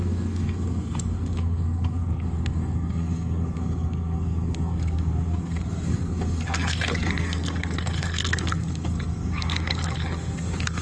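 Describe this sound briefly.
A small motor runs with a steady low hum, with water sloshing.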